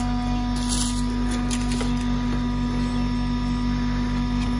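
A steady hum at an even level, with no knocks or other events.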